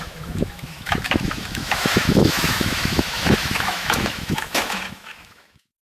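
Irregular knocks and scraping over rough wind noise on the microphone, fading out near the end.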